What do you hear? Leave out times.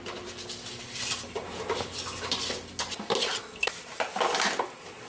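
Kitchen clatter as ingredients go into a steel pot of milk on the stove: scattered clinks and knocks of jars, containers and the metal pot.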